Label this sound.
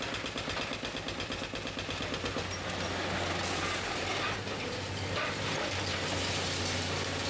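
excavator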